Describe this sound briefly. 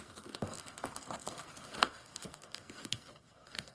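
Scissors cutting into a taped cardboard box, with packing tape and cardboard tearing and crinkling as the box is pulled open.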